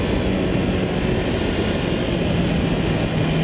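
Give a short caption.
Sport motorcycle engine running at cruising revs under heavy wind and road noise.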